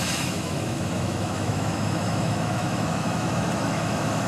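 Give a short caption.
Tatra 815 8x8 trial truck's diesel engine working hard under load as the truck crawls through deep mud.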